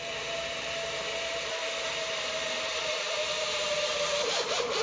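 Zipline pulley trolley running along a steel cable: a steady whirring hiss with a held whine, growing louder as the rider comes closer. Near the end the whine wavers.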